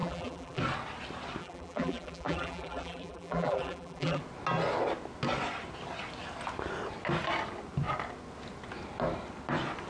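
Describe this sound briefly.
Plastic slotted turner stirring thick tomato sauce in a stainless steel frying pan.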